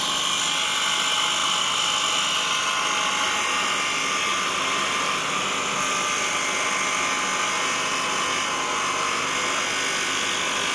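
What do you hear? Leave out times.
Surface grinder's abrasive wheel running and grinding a metal workpiece: a steady whine with the hiss of the wheel cutting, throwing sparks.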